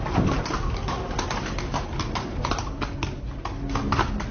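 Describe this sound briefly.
Horse-drawn carriage passing over cobblestones: the horse's hooves clip-clop, mixed with many irregular clicks and knocks from the iron-rimmed wheels.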